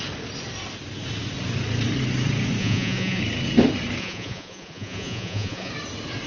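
A motor vehicle going past, its noise swelling over a couple of seconds and then fading, with a single short knock about three and a half seconds in.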